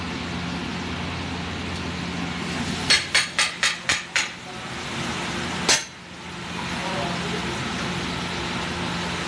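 A metal spatula striking a large flat iron griddle (tawa) of pav bhaji: six quick sharp clanks at about four a second, then one more clank about a second and a half later. A steady background hum runs underneath.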